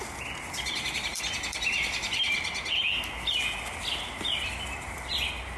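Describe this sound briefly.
Birds chirping continuously in the background, many short high calls in quick runs, over steady low outdoor background noise, with occasional sharp clicks.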